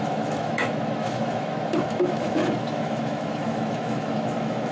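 A few short sharp knocks and clinks, one about a second in and three close together around two to two and a half seconds in, as a wire deep-fryer basket and tongs tip fried tater tots into a glass casserole dish. A steady background hum runs under them.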